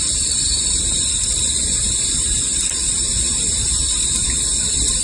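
A steady, high-pitched chorus of singing insects such as crickets, with a few faint ticks and one sharp crackle from the burning wood in the fire pit about three seconds in.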